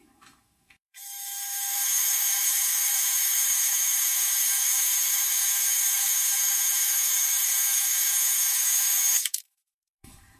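Metal lathe running a light, hand-fed finishing cut on a steel bar with an old insert tool: a steady high-pitched whine with a few fixed tones. It starts about a second in, builds up over about a second, holds level and cuts off suddenly near the end.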